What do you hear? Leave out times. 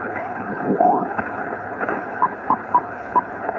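Shortwave receiver audio on the 40 m band in lower sideband.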